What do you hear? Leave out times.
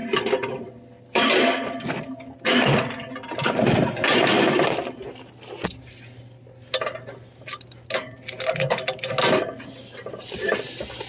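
Irregular clinks, clatter and scraping of metal and plastic parts being handled as a gas furnace's inducer motor assembly is pulled out and its wires and pressure-switch hose are disconnected, over a faint low hum.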